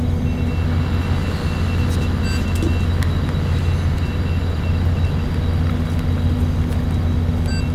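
Fishing boat's engine running steadily, a constant low hum heard inside the wheelhouse, with a few faint clicks.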